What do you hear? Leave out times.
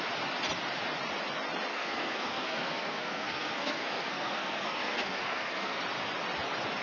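Steady rushing of high spring floodwater pouring over a river dam and churning through the whitewater below it.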